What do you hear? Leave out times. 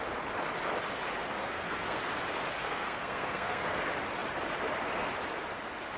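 Steady rushing wash of waves on open water.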